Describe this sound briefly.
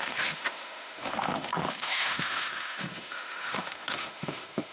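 A knife cutting through dried meat on a wooden board, with scattered taps and knocks.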